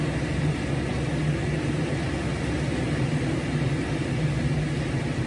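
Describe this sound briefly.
Engine and road noise of a moving car heard from inside the cabin: a steady low drone.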